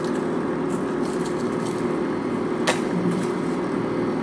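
Steady low hum of a portable induction cooktop, with one sharp click about three seconds in.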